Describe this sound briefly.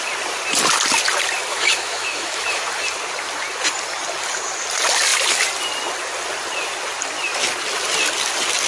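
Shallow stream running steadily over gravel, with about ten short splashes at irregular intervals as vegetables are rinsed in the water by hand.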